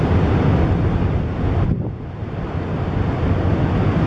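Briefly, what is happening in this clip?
Heavy Pacific Ocean surf breaking and rushing, with wind buffeting the microphone.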